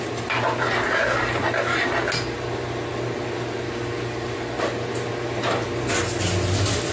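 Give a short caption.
A spatula stirs rice into simmering chicken curry in a frying pan, with wet scraping and light knocks on the pan.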